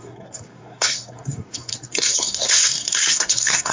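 Foil trading-card pack wrapper crinkling and crackling in the hands. A single sharp crackle comes about a second in, then a dense run of crinkles fills the second half.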